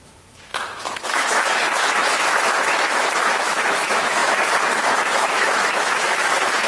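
Audience applauding: after a brief hush, a few scattered claps about half a second in quickly swell into steady, dense applause.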